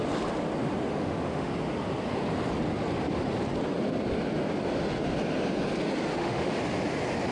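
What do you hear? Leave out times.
Ocean surf washing and breaking around a wader's legs, with wind buffeting the microphone.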